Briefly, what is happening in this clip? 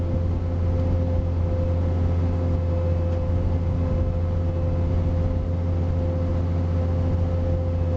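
John Deere 4700 self-propelled sprayer running steadily under way in the field.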